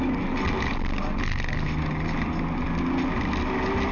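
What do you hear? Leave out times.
Drift car's engine running hard, heard from inside the cabin, loud, its pitch rising and falling with throttle and gear changes over road and wind noise.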